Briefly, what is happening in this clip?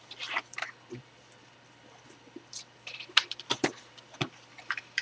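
A person chewing a mouthful of ghost chili peppers with closed lips.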